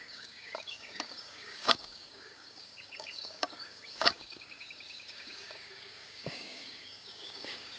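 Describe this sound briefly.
Boilie throwing stick (cobra) swung again and again to throw bait out, each throw a short sharp swish.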